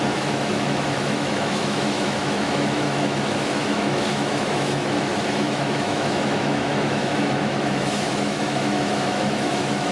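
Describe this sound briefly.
A steady machine hum with a constant hiss, a held mid-pitched tone and several low tones underneath, unchanging throughout.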